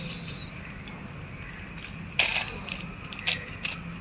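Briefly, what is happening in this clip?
Plastic 9×9 puzzle cube being turned by hand: short, sharp clicks of its layers snapping round, singly or in quick little runs.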